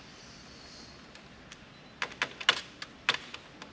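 Scattered light, sharp clicks and taps of a screwdriver bit and small plastic and metal laptop parts being handled, mostly in the second half, as a bit is tried in a laptop screw.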